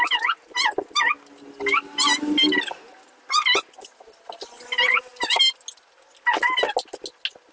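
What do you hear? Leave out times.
Marker squeaking on a whiteboard in a quick, irregular run of short strokes as words are written.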